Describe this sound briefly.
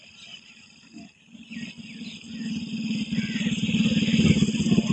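Motorcycle engine approaching.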